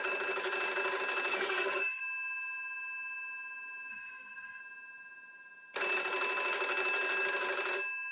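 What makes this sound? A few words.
telephone bell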